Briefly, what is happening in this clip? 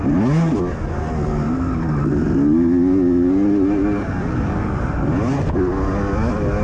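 Motocross dirt bike engine heard onboard, revving up hard and dropping back again and again as the rider accelerates out of turns and shuts off into them.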